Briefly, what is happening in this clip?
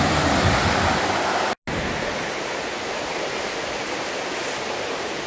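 Small mountain creek rushing and splashing over rocks, a steady noise.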